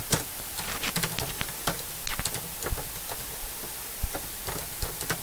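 Typing on a computer keyboard: irregular key clicks, with one sharper, louder click a little over two seconds in.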